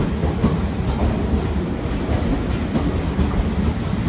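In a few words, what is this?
train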